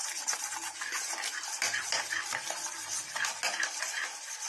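A metal spoon stirring a thick, wet marinade paste of spices and curd in a stainless steel bowl, scraping steadily, with a few sharp clinks of the spoon against the bowl: two just before and after two seconds in, one at about three and a half seconds.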